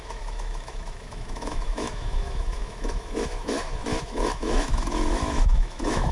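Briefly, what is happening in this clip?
KTM 300 XC-W two-stroke dirt bike engine revving up and down as it is ridden over rough trail, with clattering knocks from the bike over the ground.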